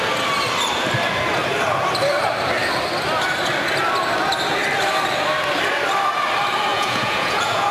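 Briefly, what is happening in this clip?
Game sound from a basketball arena: a basketball bouncing on the hardwood court under the steady hubbub of the crowd's voices.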